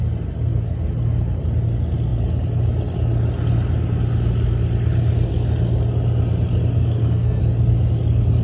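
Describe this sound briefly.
Diesel engines of squid-fishing boats under way, a steady low drone that slowly grows louder.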